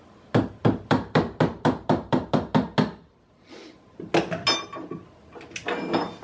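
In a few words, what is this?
chisel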